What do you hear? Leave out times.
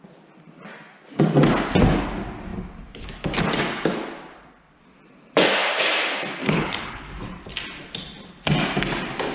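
A loaded two-wheel hand truck being wheeled and set down on a hard floor, its long boards shifting. Several heavy thuds and many lighter knocks and clatters follow one another throughout.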